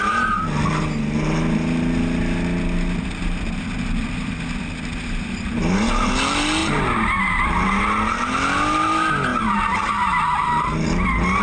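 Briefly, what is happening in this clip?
BMW E36 drift car's engine revving up and down over and over as it slides through the course.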